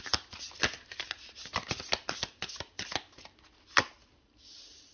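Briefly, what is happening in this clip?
A deck of tarot cards being shuffled by hand.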